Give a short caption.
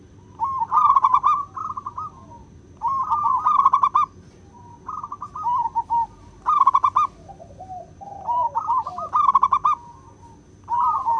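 Zebra dove cooing.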